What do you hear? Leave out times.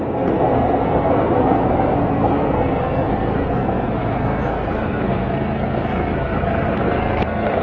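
Medical helicopter coming in low to land, its rotor and turbine making a loud, steady sound.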